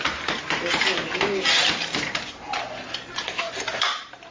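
Voices talking, mixed with many sharp clicks and clinks, with one loud click about four seconds in.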